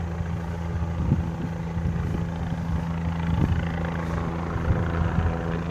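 State police helicopter flying overhead, a steady low drone from its rotors and engine.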